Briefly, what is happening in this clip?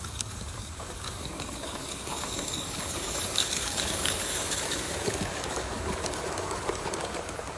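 Roundhouse Engineering 'D'-class Garratt, a 16mm-scale live-steam locomotive, running with its factory-fitted exhaust enhancer: mostly a steady hiss with little chuff to it, broken by scattered sharp clicks. The weak exhaust beat shows that the factory enhancer does little for the sound.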